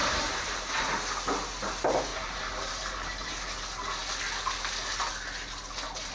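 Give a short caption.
High-pressure drain jetter running while it flushes a blocked sewer pipe, a steady machine hum with rushing water noise.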